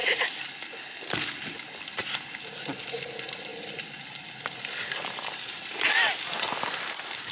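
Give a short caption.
Eating with chopsticks from a paper cup: scattered sharp clicks and a few short louder scrapes, over a faint continuous crackle.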